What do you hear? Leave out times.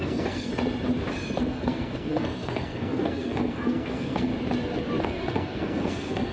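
Class 390 Pendolino electric trains passing close at speed: a steady, loud rush of wheel and air noise with rapid rail clatter.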